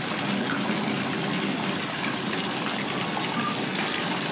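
Steady rush and splashing of water from the cannon-shaped spray jets of a pirate-ship pool slide falling into the pool.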